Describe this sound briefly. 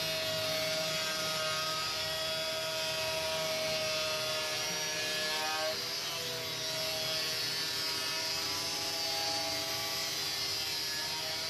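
Angle grinder cutting through a stainless steel sheet: a steady, loud whine with a hissing grind of metal, its pitch wavering a little as the disc is worked along the cut.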